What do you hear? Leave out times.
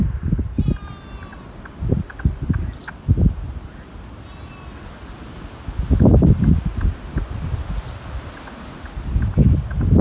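Gusts of wind buffeting the microphone, and a harsh, rapidly rattling bird call repeated several times, in the later part from a red-legged partridge.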